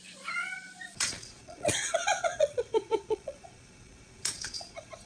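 A person laughing in a quick run of short notes falling in pitch, with a few sharp clicks or knocks.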